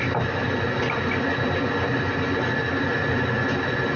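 A knife slicing raw chicken breast on a cutting board, with two short knocks of the blade against the board, about a third of a second and a second in, over a steady background noise.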